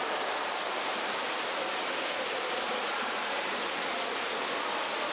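Steady wash of splashing water from water polo players swimming and tussling in a pool.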